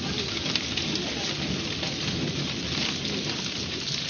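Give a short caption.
Steady rain-like hiss of water overflowing from a rooftop water tank, pouring and splashing down the block wall; the overflow is the kind the uploader blames on unchecked tanks and pumps. Voices in the background.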